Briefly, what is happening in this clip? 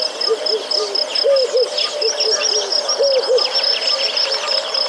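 Wild natural soundscape: insects trill with a steady, fast, high pulse while birds chirp.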